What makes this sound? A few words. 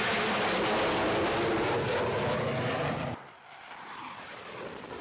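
jet engine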